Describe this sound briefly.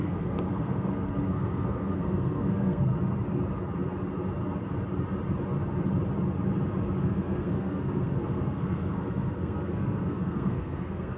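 Steady low road and engine noise heard inside a car's cabin at expressway speed, an even rumble with no change in pitch or level.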